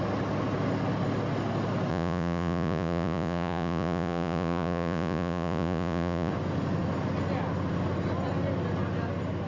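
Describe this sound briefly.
Tractor engines idling steadily, with people talking over them.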